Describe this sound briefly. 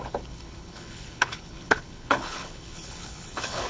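Yakisoba noodles sizzling on a Blackstone steel flat-top griddle, freshly splashed with soy sauce, as two metal spatulas toss them.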